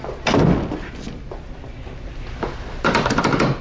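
A heavy thud about half a second in. Near the end comes a quick rattling run of sharp clicks, about ten in under a second.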